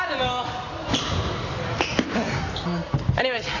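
A few sharp knocks of scooters hitting ramps and floor, echoing in a large indoor skatepark hall.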